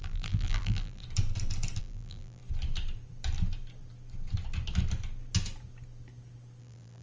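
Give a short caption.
Typing on a computer keyboard.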